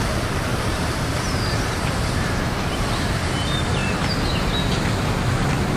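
Steady low rumble of city traffic, with a few short bird chirps scattered through the middle.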